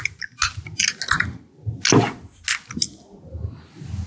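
A few separate computer keyboard keystrokes, sharp single clicks with pauses between, as a command is entered at the keyboard.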